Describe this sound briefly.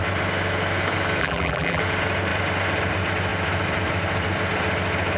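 Type 87 self-propelled anti-aircraft gun's air-cooled V10 diesel engine idling steadily while the vehicle stands still.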